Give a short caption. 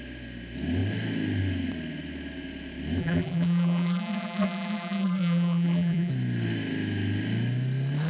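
Formula 4 race car's turbocharged 1.6-litre Ford EcoBoost four-cylinder engine, heard onboard: idling low with a few short blips as the car rolls to a stop on the grid.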